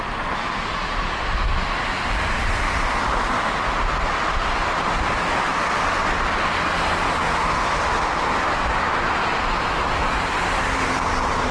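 Tram in motion: steady running noise of wheels rolling on the rails over a low rumble.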